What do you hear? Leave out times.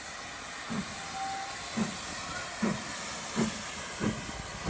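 GWR Castle class steam locomotive 5043 Earl of Mount Edgcumbe: a steady hiss of steam.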